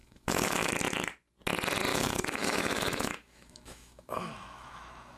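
Fart sounds: two long, loud farts, the second longer, then a fainter sputtering one that trails off near the end.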